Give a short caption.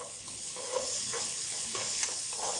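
Chopped onion and garlic sizzling in hot oil in a pot.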